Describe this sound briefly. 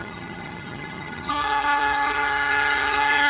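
Passing train's low rumble.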